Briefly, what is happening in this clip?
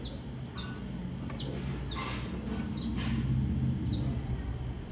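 A bird calling again and again.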